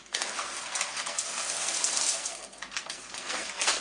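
Dried black-eyed beans poured from a plastic bag into a blender jug, a continuous patter of many small clicks as the beans hit the jug and the meal beneath them. It builds soon after the start and dies away just before the end as the pour stops.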